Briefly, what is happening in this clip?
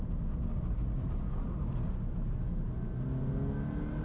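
Subaru BRZ's 2.0-litre flat-four engine and tyre and road noise heard from inside the cabin while driving hard on a narrow road.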